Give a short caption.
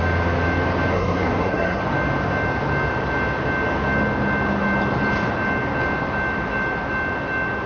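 Railroad crossing warning bell ringing steadily while the crossing lights flash, over the loud rumble of a train passing through the crossing.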